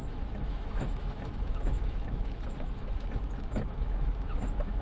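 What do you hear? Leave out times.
Steady low road rumble of a car driving on a wet highway, heard from inside the cabin, with rain hitting the windshield as many small crackling ticks.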